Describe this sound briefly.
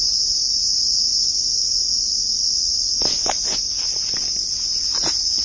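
A steady, high-pitched chorus of insects chirring.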